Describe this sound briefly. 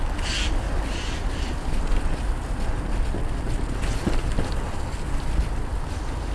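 Steady rumble and hiss of a bicycle being ridden along a rough, muddy dirt path: tyre noise and wind on the microphone.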